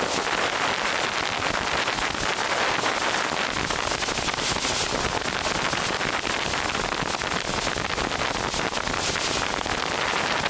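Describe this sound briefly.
Wind buffeting the microphone over the steady running noise of a small motorboat under way on open water.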